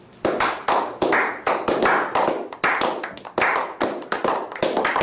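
A small group of people clapping: separate sharp hand claps about three a second, coming closer together and overlapping near the end.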